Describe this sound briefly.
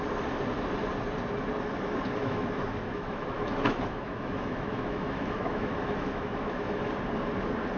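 Bicycle riding on asphalt, heard from a bike-mounted action camera: steady rolling noise with a low hum and a run of small rattling ticks, with a couple of sharper knocks.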